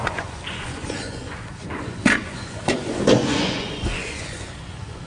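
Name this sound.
snooker balls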